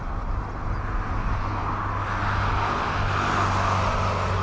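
Steady low hum of a motor vehicle, with a hiss that swells about halfway through.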